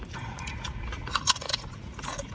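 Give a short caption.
Close-up eating sounds: irregular crunching and chewing of corn chips in a few short crackly bursts, over a low steady hum.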